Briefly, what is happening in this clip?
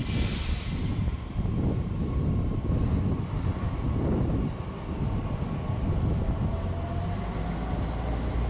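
Miki 300 diesel railcar pulling out of the station.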